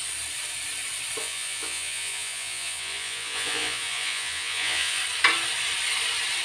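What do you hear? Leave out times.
Khoya warming in a kadhai on low heat, with a faint steady sizzle.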